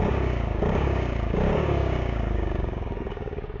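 Yamaha Aerox 155 scooter's single-cylinder engine revved through a 3Tech Ronin Hanzo aftermarket exhaust switched to its silent mode: three quick throttle blips, each rising and then falling away, before it settles back toward idle.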